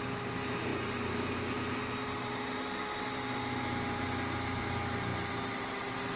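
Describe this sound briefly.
Makita cordless drill spinning an abrasive pad over the lip of a brake caliper cylinder to clean it, running steadily at one speed.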